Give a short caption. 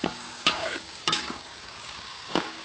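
Chicken drumsticks being mixed by hand in a sticky sauce inside a metal wok: wet squishing with irregular knocks of the legs against the wok, several of which leave a short metallic ring.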